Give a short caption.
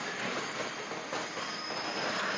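Container freight wagons rolling slowly past, their wheels clacking irregularly over rail joints.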